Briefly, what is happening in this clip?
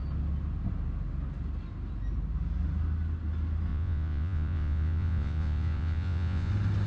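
Komatsu D68E crawler bulldozer's diesel engine running hard, with the rattle and clank of its steel tracks.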